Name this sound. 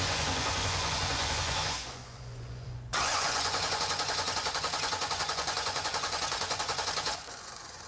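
starter motor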